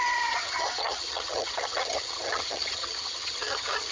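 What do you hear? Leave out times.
Chickens clucking.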